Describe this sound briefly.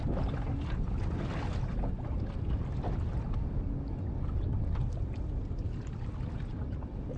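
Steady low rumble of wind on the microphone and water against a small boat.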